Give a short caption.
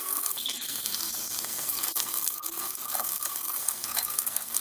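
Faucet running a steady stream of water into a ceramic mug, with splashing.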